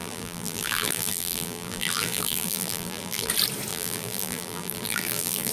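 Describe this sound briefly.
Salted water splashing and dripping in irregular spatters as it is sprinkled by hand over dry couscous grains, the first moistening of the couscous before steaming.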